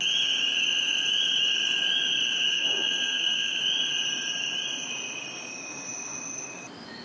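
Steady high-pitched ambient tones, several held together, fading and dropping out about six seconds in; faint rapid high chirping follows near the end.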